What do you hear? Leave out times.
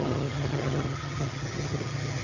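Suzuki outboard motor running steadily with a low hum as the boat moves along, over the rush of wake and wind.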